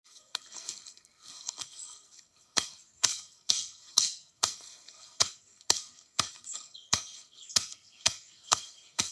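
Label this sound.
chopping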